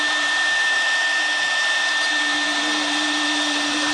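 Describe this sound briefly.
Wood CNC router's spindle running while its bit cuts a shape into a wooden board: a steady high whine over a continuous rushing hiss.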